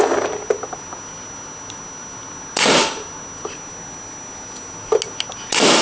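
MacDev Clone paintball marker firing two single shots about three seconds apart, each a sharp pop with a short hiss of air, with a couple of light clicks shortly before the second shot. The marker is brand new and still breaking in.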